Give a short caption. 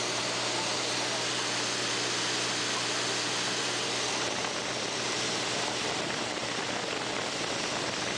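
Cessna 210's six-cylinder piston engine and propeller running steadily at power, a loud, even drone heard from inside the cabin.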